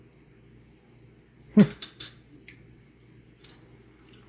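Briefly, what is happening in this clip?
Scattered clinks and knocks of metal utensils against pans and dishes.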